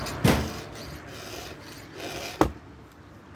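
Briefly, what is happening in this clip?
A file rasping against the cutters of a chainsaw chain during sharpening, with sharp knocks now and then.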